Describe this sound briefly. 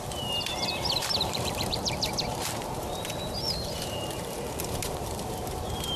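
Countryside ambience: scattered short bird chirps and trills over a steady low background, with a few sharp clicks.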